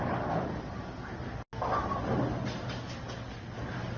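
Bowling alley noise: the low, steady rumble of bowling balls rolling down the lanes. The sound cuts out for an instant about halfway through.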